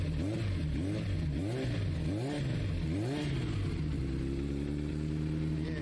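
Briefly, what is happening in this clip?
Kawasaki Zephyr 750's air-cooled inline-four running through an aftermarket Kamikaze exhaust and being revved over and over.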